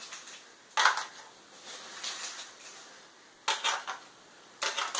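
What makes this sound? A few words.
toy car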